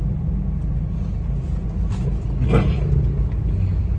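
Steady low rumble of a car's engine running, heard from inside the cabin. A brief spoken exclamation comes about two-thirds of the way through.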